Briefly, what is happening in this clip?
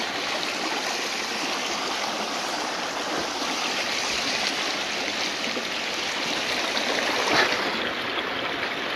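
Mountain spring water running steadily, an even rushing sound.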